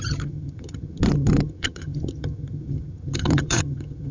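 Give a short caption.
Leather wallet handled as a metal money clip is worked into its bottom fold.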